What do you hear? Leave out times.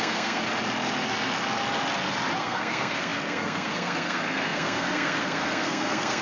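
A pack of hobby stock race cars running at racing speed, many engine notes overlapping. The pitch glides up and down as cars pass and lift for the turns, loud and unbroken throughout.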